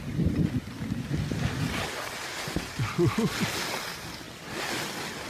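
Skis sliding and scraping over groomed snow, a steady hiss, with wind rumbling on the microphone. A short wavering pitched sound about two and a half seconds in is the loudest moment.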